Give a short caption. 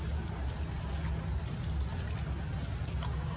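Steady outdoor background noise: a low rumble with a constant high-pitched whine above it and a few faint light ticks.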